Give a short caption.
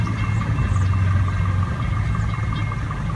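Low, steady rumble of a distant engine.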